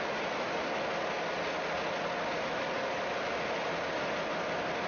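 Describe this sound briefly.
Double roll crusher running, its two counter-rotating rolls crushing gravel poured in between them to grit under a millimetre: a loud, steady grinding rattle.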